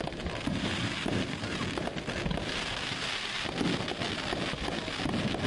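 Fireworks crackling overhead: a dense, continuous hiss of many small pops, with a few heavier low bursts.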